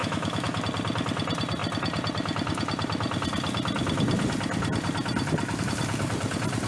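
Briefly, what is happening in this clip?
Single-cylinder diesel engine of a two-wheel hand tractor running steadily, a loud, rapid, even chugging.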